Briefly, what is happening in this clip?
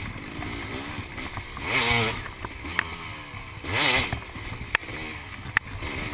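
KTM 300 EXC two-stroke dirt bike engine under way, revving up and down again and again as the throttle is worked, with short sharp knocks scattered throughout.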